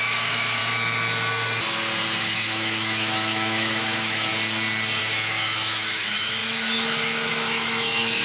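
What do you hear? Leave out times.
Angle grinder cutting into a steel plate. A steady, loud whine whose tones shift a few times as the disc bites into the metal.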